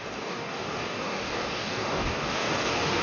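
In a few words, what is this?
ocean waves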